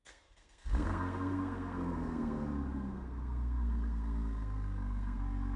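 Cold start of a 2019 Chevrolet Camaro's 3.6-litre V6 through a Borla ATAK axle-back exhaust. About a second of starter cranking, then the engine catches with a loud rev flare whose pitch falls and settles into a steady, loud high idle.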